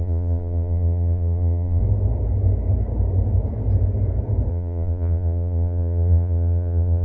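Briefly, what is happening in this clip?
AS 14 metro train running at speed, heard from inside the car: a steady low rumble from the wheels and running gear.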